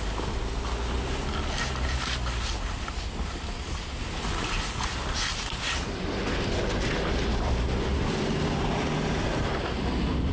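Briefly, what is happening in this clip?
Car driving over a rough, wet, potholed road: steady low engine and tyre rumble, with wind on the microphone and a few light knocks from the bumps.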